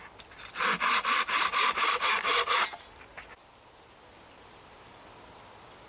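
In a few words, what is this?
hand saw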